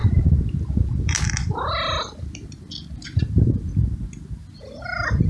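Young tabby cat meowing three times: a loud meow falling in pitch at the start, then two shorter meows that rise and fall, about one and a half and four and a half seconds in. A low rumble runs underneath throughout.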